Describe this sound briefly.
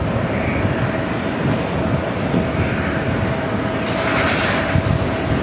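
Twin-engine jet airliner at takeoff thrust on its takeoff roll, heard from a distance as a steady rush with a low rumble.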